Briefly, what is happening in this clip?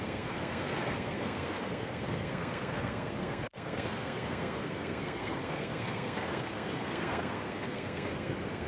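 Turbulent floodwater released through a barrage's open gates, rushing and churning in a loud, steady wash.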